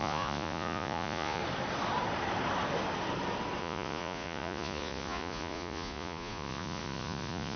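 Steady street background of traffic noise with faint, indistinct voices, and a short click about five seconds in.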